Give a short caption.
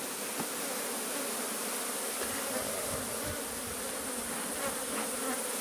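Honeybees buzzing steadily in large numbers over an opened top-bar hive's exposed honeycomb.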